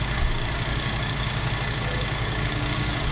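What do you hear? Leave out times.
Old film projector running, its motor and film transport making a steady whirring clatter.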